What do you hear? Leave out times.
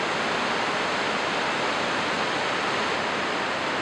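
Rushing water of the Ganges rapids, a steady wash of whitewater.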